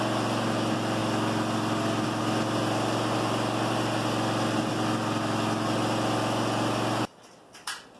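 Montgomery Ward garden tractor's small engine running steadily at a fast idle, then cutting off suddenly about seven seconds in, followed by a single click.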